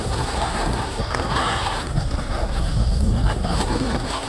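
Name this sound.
wind noise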